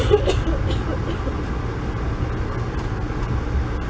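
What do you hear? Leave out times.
Amtrak Northeast Regional train running at speed, heard from inside the coach: a steady low rumble with occasional sharp clicks and clatter from the track.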